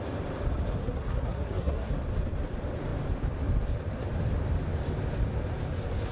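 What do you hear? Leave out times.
Farm machinery running steadily: a heavy engine's low rumble with mechanical rattle, and wind buffeting the microphone.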